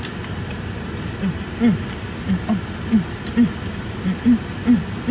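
A woman humming with her mouth closed: a run of about ten short, low notes, each dipping in pitch, roughly two or three a second, starting about a second in and stopping a second before the end.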